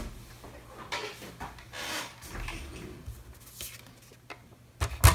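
Sheet of card stock being picked up and slid across a craft mat, with soft rustles and light knocks. One sharp knock about four and a half seconds in is the loudest sound.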